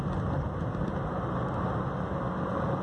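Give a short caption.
Car engine and tyre noise heard from inside the cabin while driving at steady speed: a continuous low hum over road hiss.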